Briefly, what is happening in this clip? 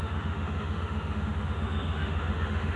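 A Pakistan Railways ZCU-30 diesel-electric locomotive's engine running with a steady, fast low throb as it hauls a passenger train out of the station.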